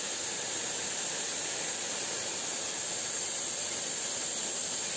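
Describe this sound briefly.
CNC plasma cutting torch cutting mild-steel plate, giving a steady, loud hiss from the plasma arc and its gas jet.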